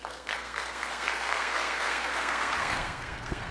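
Audience applauding: a few scattered claps at first, quickly joining into steady applause.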